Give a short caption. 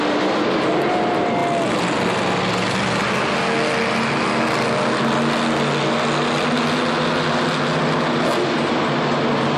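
Monster truck engines, supercharged V8s, running and revving loudly as the trucks drive the arena course, the engine note rising and falling over a constant roar.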